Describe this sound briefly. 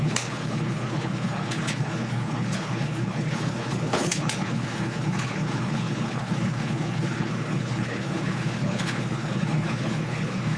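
Steady low mechanical hum, like a kitchen exhaust fan or running machinery, with scattered sharp clicks and knocks throughout.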